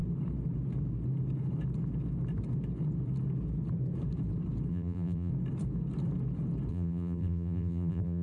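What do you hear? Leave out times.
Steady low rumble of wind on the microphone and bicycle tyres rolling on rough asphalt as the bike rides at speed.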